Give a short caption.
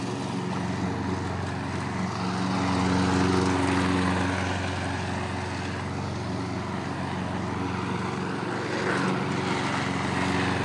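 2015 Lawn-Boy walk-behind rotary mower's small single-cylinder engine running at a steady cutting speed while it is pushed through the grass.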